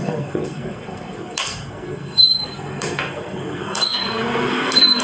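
A slotted spatula knocking and scraping in a nonstick pan of thick spinach gravy, with sharp clicks every second or so. Several short high beeps sound over it, the loudest about halfway and a few more near the end.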